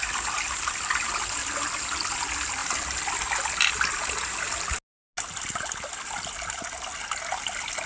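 Shallow mountain stream trickling and splashing over rocks, a steady even rush of water; the sound cuts out for a moment about five seconds in.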